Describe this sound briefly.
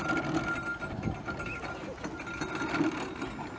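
Steam roller moving slowly, its engine and gearing running with short clanks and knocks, with people talking in the background.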